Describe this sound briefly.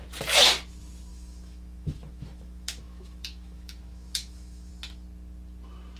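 Sticker and paper handling.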